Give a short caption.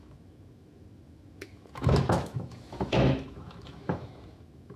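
Wire strippers clamping and pulling insulation off the ends of a fluorescent light ballast's thin lead wires: a few short snaps and clicks with the rustle of wires being handled.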